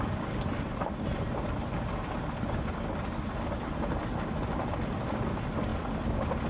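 Steady low rumble of a vehicle rolling slowly over a dirt road, with wind buffeting the microphone and a brief knock about a second in.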